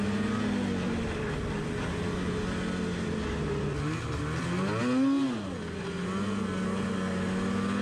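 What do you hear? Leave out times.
Polaris Switchback Assault snowmobile's two-stroke engine running under way, its pitch rising and falling with the throttle.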